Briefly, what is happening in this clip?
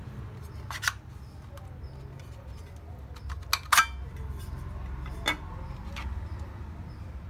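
Plastic enclosure of an external hard drive being pried apart with a small screwdriver: scattered sharp clicks and snaps of the case clips and tool.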